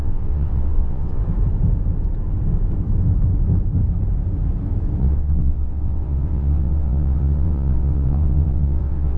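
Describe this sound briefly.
Car engine and tyre noise heard from inside the cabin while driving: a steady low rumble that stays level throughout.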